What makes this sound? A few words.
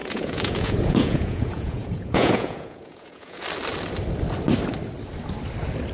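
fireworks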